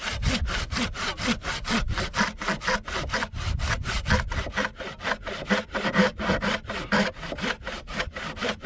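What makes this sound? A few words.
rasping strokes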